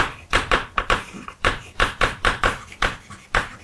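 Chalk writing a word on a blackboard: a quick, irregular series of short taps and scrapes, about five a second.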